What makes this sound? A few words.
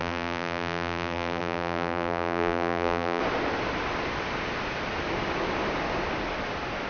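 white noise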